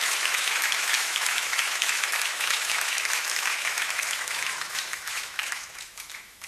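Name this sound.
audience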